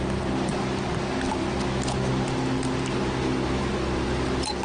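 Scattered faint clicks and taps of a fuel injector and plastic harness clip being handled on a fuel rail, with a couple of sharper clicks near the end, over a steady low hum.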